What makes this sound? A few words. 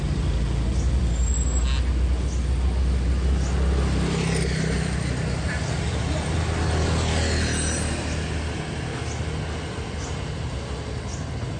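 vehicle engine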